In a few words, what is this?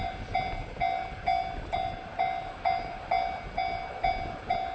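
level crossing bell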